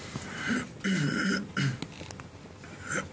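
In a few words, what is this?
cough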